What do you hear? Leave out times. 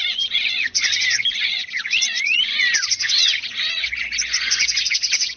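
Dense, unbroken chattering of many small birds: overlapping quick chirps, squeaks and twittering calls, loud and steady throughout.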